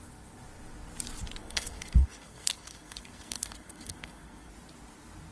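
Clear plastic film crinkling and small clicks as a hand-operated watch crystal press is handled, with one dull thump a little under two seconds in.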